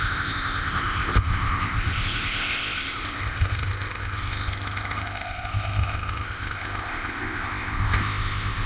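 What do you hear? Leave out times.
Go-kart engine heard on board while driving, its pitch rising and falling again and again as the throttle opens and closes through the corners, over a heavy low rumble.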